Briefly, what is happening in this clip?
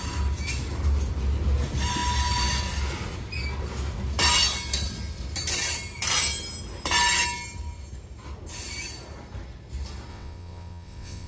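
Freight train of covered hopper cars rolling past, its wheels and trucks rumbling low.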